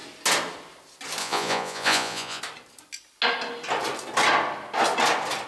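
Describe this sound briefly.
Irregular knocks, clanks and scrapes of hand-tool work on a bus's inner wheel arch as the panel is pulled and worked loose from the body.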